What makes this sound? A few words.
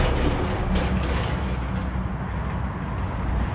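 traffic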